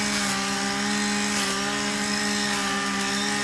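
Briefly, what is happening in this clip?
Chainsaw running steadily at high speed, its pitch sagging briefly again and again as it takes load in the wood.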